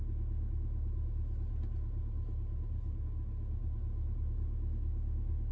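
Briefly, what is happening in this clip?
Alexander Dennis Enviro400 MMC double-decker bus heard from a passenger seat while driving: a steady low engine and road rumble with faint steady whines.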